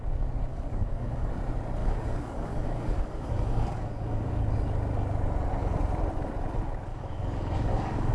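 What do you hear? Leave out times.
Motorcycle riding at low road speed in traffic: steady engine and wind noise on the rider's camera mic.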